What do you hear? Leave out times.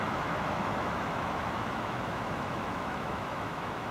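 Steady outdoor rushing noise with a low rumble underneath, even throughout, with no distinct events.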